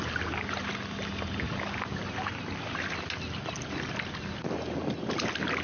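Wind on the microphone and water noise from a small sailing catamaran under way, with a steady low hum underneath and a few light clicks.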